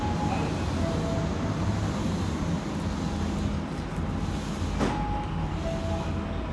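Steady low rumble of a Keihan Line electric commuter train standing at a station platform, heard from the platform and then inside the car. A single sharp click comes about four and a half seconds in.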